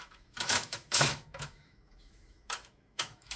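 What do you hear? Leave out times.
A handheld electric screwdriver running in several short spells while driving the mounting screws of a power supply into a PC case, among clicks and knocks as the metal unit is handled into place.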